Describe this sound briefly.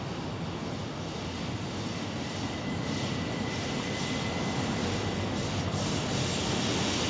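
JR Freight EF66 electric locomotive hauling a container freight train as it approaches and passes, the wheels clacking over rail joints and squealing at times on the curving track. The train noise grows steadily louder as it nears.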